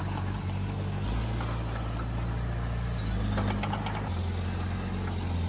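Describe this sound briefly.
Heavy diesel engine of earthmoving machinery running steadily.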